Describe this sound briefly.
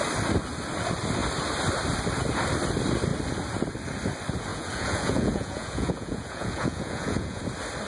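Wind buffeting the microphone over the rush of water and waves at sea, a steady noise broken by irregular gusts.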